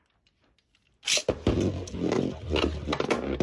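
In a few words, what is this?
spinning top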